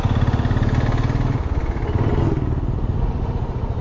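Royal Enfield Classic's single-cylinder engine running under way, its exhaust beat thumping steadily; the beat softens about one and a half seconds in.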